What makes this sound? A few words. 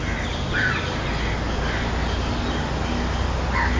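crow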